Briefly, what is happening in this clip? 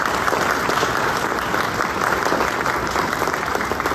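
Audience applauding.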